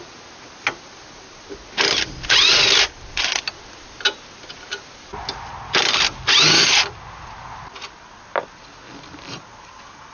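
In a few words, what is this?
impact wrench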